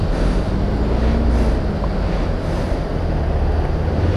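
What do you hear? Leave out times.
Steady rushing noise of a waterfall, mixed with wind buffeting the microphone as a low rumble.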